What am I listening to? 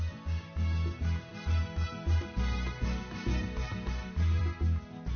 CAR BRAKING
Listen the car breaking